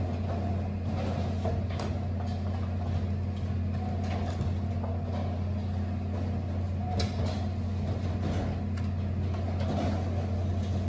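A steady low mechanical drone, like a running engine, with a few short clicks and knocks over it, the sharpest about six and a half seconds in.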